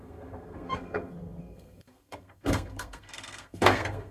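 Folding metal lattice lift gate being pulled open: a low rumble, then a loud clank about two and a half seconds in and another about three and a half seconds in, each followed by a metallic rattle, stopping abruptly at the end.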